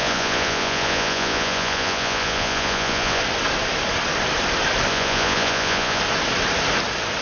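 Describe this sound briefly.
Heavy rain falling steadily, a dense, even hiss.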